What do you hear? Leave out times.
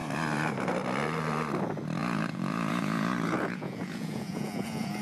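Dirt bike engines revving hard under load while climbing a steep grassy hill, the pitch rising and falling with the throttle.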